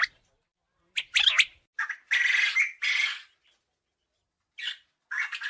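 Quail calling: a run of high bird calls in several bursts, some short and some lasting about a second, with a pause of about a second before the final calls.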